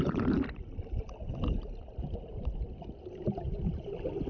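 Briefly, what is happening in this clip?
River water rushing and gurgling around a partly submerged camera.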